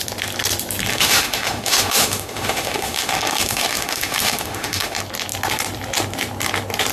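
Small plastic tackle packet crinkling in the hands as it is handled, with irregular crackles throughout; the sharpest comes about two seconds in.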